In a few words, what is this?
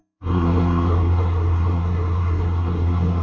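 boat engine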